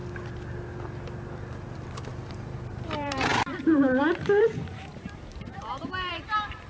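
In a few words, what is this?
voice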